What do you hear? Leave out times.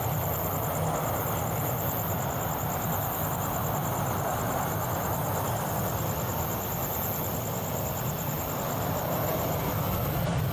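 Jet engines of a Boeing 737 airliner spooling up for takeoff.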